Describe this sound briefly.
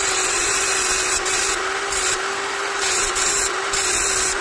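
Corded electric drill fitted with a small abrasive grinding wheel running steadily. A hacksaw blade is pressed against the wheel in a series of short, harsh grinding spells, cutting notches into the back of the blade.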